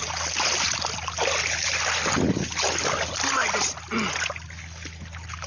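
Shallow muddy water splashing and sloshing as hands churn and dig in it, easing off about four seconds in.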